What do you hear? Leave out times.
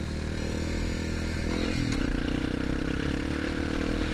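Yamaha enduro motorcycle engine running under load on a climbing dirt trail.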